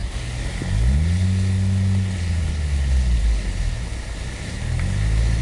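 A motor engine running, its low hum rising in pitch about a second in, holding, dropping, then rising again near the end. Under it, a steady hiss of meat sizzling on a hot stone over a wood fire.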